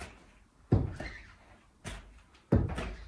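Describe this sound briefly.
Dull thumps on a floor from a goalkeeping drill.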